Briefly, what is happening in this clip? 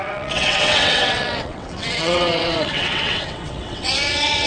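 A flock of sheep bleating, many calls one after another and overlapping, some high and some deep.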